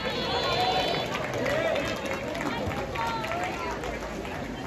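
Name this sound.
crowd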